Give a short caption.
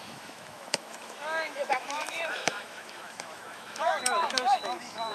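Distant, unintelligible shouts and calls from youth soccer players and sideline spectators, coming in short bursts throughout, with a few sharp knocks of the ball being kicked on turf.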